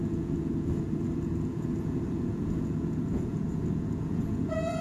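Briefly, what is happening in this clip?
A train running steadily along the line, with a continuous rumble and a low hum.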